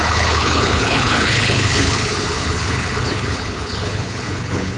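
A steady low buzzing hum, a little louder in the first two seconds.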